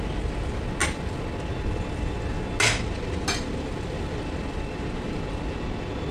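Steel spoon knocking against a steel cooking pan: three sharp clinks, the loudest a little under three seconds in, over a faint steady background.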